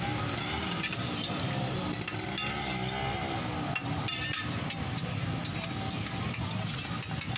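Metal spatula scraping and clanking on a hot flat steel griddle, many short sharp knocks, with water splashed onto the hot plate hissing.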